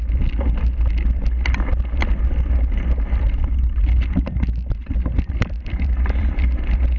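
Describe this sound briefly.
Wind buffeting the microphone of an action camera riding on a cyclocross bike at speed, a heavy steady rumble, with scattered sharp knocks and rattles as the bike runs over rough grass and tarmac.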